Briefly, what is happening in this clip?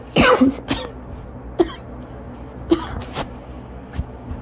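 A person in an asthma coughing fit, coughing over and over in short, sharp coughs.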